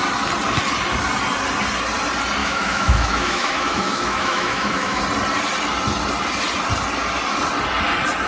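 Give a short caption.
Water running and splashing steadily in a filled bathtub.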